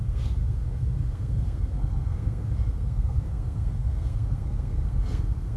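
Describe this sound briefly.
Steady low rumble of a car's tyres on an unpaved dirt road, heard inside the cabin.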